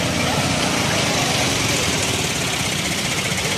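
Small vehicle engine running steadily close by, with a fast low throb.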